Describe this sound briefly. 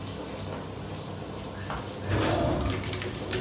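Kitchen clatter of cookware and containers being handled and set down.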